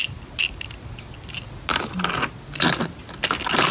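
Small plastic toy pieces clicking and rattling as they are handled and set down on a plastic playset, with scattered light taps and a couple of short rustling clusters.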